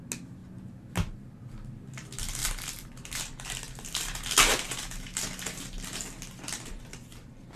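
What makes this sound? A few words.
card pack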